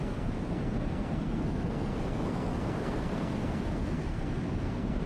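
Steady rush of breaking ocean surf, with wind buffeting the microphone.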